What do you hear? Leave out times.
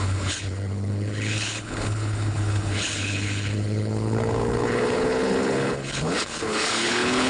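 BMW E46 M3's S54 straight-six heard at the intake of an aftermarket GSR carbon airbox: induction noise under hard acceleration, pitch climbing through the gears with a brief dip at each of four upshifts.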